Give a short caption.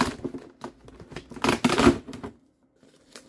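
Clear plastic packaging of a pack of Christmas ball ornaments crinkling and clicking as it is handled. There are irregular crackles.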